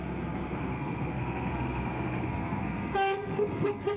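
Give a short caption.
Mira intercity bus's diesel engine running as it drives slowly past.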